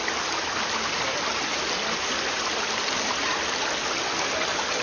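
Steady rushing of running water from a stream, with faint voices.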